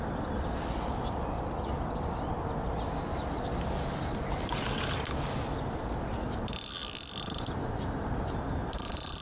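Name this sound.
fishing reel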